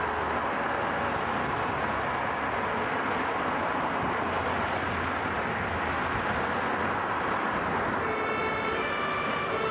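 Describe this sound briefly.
Steady traffic noise from a multi-lane city motorway.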